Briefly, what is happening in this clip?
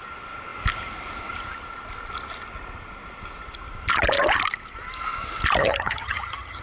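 Sea water sloshing and lapping against a camera held at the surface, muffled.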